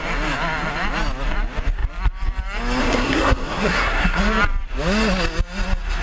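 A 125cc two-stroke motocross bike engine revving hard under acceleration. Its pitch climbs in repeated sweeps and drops back sharply between them, with brief cuts in the sound as the throttle is rolled off or a gear is changed.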